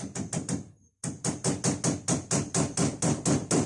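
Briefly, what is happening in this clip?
Hammer driving a nail into a door frame.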